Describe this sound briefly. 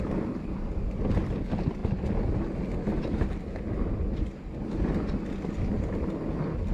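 Mountain bike rolling fast down a dirt singletrack: tyres running over packed dirt, with rattles and knocks from the bike over bumps.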